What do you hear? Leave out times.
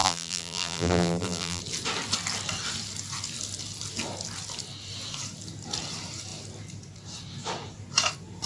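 A hand mixing a crumbly gram-flour and spice mixture in a metal bowl: soft rustling and squishing, with scattered light clicks of fingers and flour against the bowl.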